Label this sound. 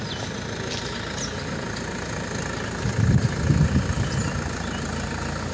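tractor engine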